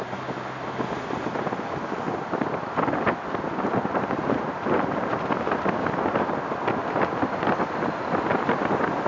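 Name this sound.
wind noise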